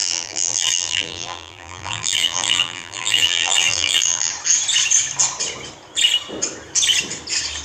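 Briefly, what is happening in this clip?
Budgerigar chattering and warbling: a dense run of quick, high chirps and squawks with a few short breaks.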